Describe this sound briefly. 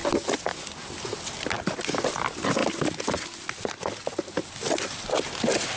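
Goats eating treats right at the microphone.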